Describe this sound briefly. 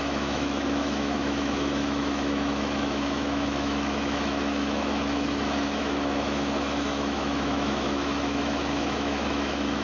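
RNZAF AgustaWestland A109 helicopter running on the ground, its twin turbine engines and rotor making a steady low hum over a rushing whoosh that holds unchanged, as it waits to take off.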